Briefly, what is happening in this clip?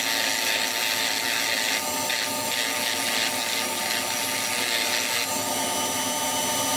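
Hand-held rotary tool running steadily with a high whine.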